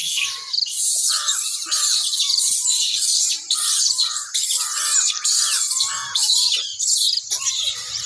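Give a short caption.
A chorus of many birds chirping and calling over one another, dense quick high chirps mixed with short rising-and-falling call notes.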